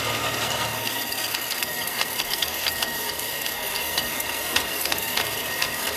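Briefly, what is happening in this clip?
CNC knee mill milling aluminum 80/20 extrusion with a 2-flute 13/16-inch end mill: steady machine whine and cutting noise.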